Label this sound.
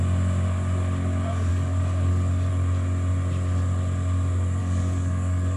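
motorboat engine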